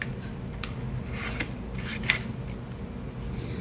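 A handful of faint, light clicks spread over a few seconds as a soft chalk pastel stick is taken out of its plastic tray and handled.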